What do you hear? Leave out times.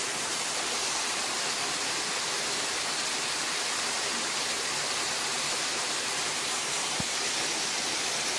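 Waterfall pouring down a rock face.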